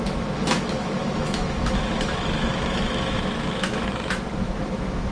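Steady low machine hum of a room fan or air conditioner, with a handful of short sharp clicks and knocks as an airsoft M249 light machine gun is lifted and shouldered.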